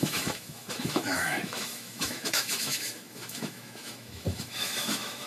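Scattered soft knocks and rustles as a phone camera is handled and set in place, with one sharper click about two seconds in, then bare feet moving on carpeted stairs.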